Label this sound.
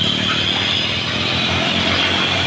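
truck engine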